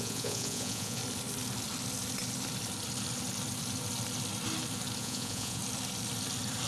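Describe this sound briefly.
Bacon sizzling steadily on a hot cast iron griddle, with a few clicks of metal tongs as the strips are moved.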